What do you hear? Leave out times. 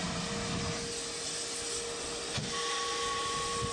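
GWR Castle class steam locomotive 5029 Nunney Castle standing at the platform, hissing steam steadily, with a steady whistling tone running through the hiss.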